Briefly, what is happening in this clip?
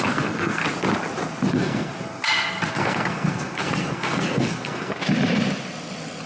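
Mountain bike rolling and rattling over a gravel run-in toward a jump onto an inflatable airbag.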